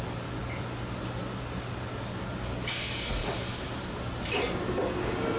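Steady low hum inside a Taiwan High Speed Rail train car. About two and a half seconds in, a loud hiss of air starts suddenly and lasts just under two seconds, ending in a knock.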